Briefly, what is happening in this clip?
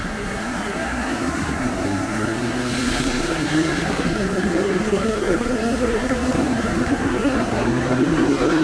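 Moscow Metro train accelerating, with its traction-motor whine, several tones together, rising steadily in pitch over the running rumble as the train gains speed.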